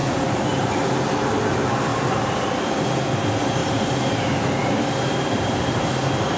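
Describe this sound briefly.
Okuma MC-4VAE vertical machining center running a test program.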